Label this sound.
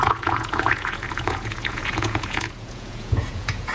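pouring water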